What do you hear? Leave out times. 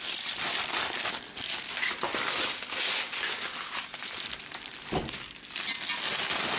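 Clear plastic wrapping crinkling as it is pulled off a sheet of steel plate, in repeated stretches with short pauses between.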